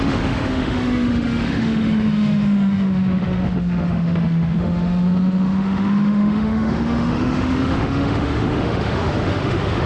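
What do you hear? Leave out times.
Honda CBR1000 sport bike's inline-four engine running under way.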